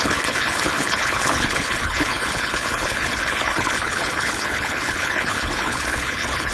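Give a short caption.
Beans simmering in their liquid in a nonstick frying pan: a steady bubbling sizzle that slowly grows quieter.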